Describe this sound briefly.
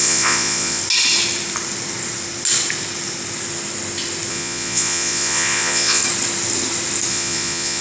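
Zucchini-and-vegetable fritter (mücver) batter sizzling as it deep-fries in a large pot of hot oil, a steady crackling hiss. Several sharp clinks of a metal spoon against the steel bowl and pot as more batter is spooned in.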